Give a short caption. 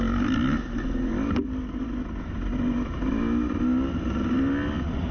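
Dirt bike engine running under changing throttle, its pitch rising and falling again and again as it revs up and backs off.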